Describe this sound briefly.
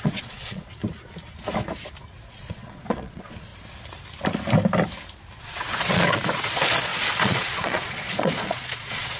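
Irregular knocks, taps and handling noises from manual work.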